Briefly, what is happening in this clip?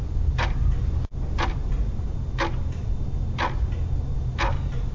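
Clock-style ticking, the kind of countdown timer effect that runs while a quiz question is on screen.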